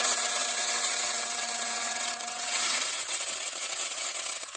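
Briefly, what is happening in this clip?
A load of small coloured beads pouring in a steady rush out of a tipped toy dump truck bed into a clear plastic tub.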